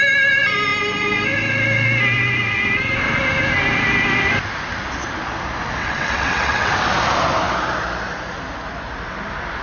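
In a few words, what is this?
siren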